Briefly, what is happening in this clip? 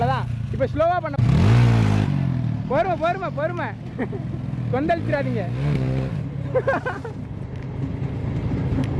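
Motorcycle engine revved again and again, its pitch climbing and dropping back with each throttle blip.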